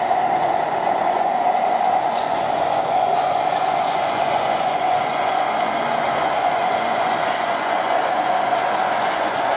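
Engine sound of a radio-controlled scale construction model, a steady diesel-like drone running without letup, with a couple of sharp clicks near the end.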